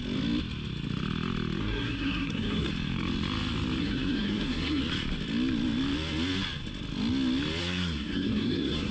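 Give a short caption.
KTM 300 two-stroke dirt bike engine revving up and down over and over as it is ridden hard through a trail section.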